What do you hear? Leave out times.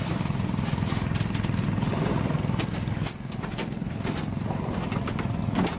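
A small engine running steadily, with frequent short clicks and knocks over it.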